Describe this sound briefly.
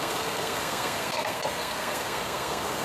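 Water trickling and dripping from a mesh strainer of thawed shrimp, with light clicks of handling.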